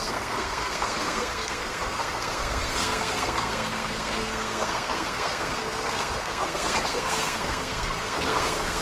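Small stream running steadily over a shallow riffle: a continuous wash of flowing water.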